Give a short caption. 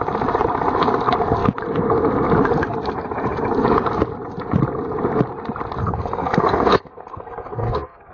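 Muffled underwater water noise picked up by a snorkeler's submerged camera: a steady crackling rush.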